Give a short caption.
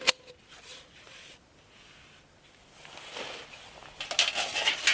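Thin titanium panels of a small Titanium Goat folding wood stove being handled and slotted together: scattered light metallic clicks, clinks and knocks.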